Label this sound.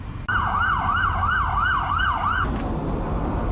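siren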